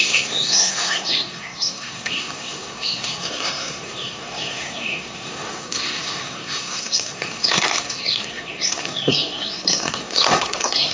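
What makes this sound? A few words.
spatula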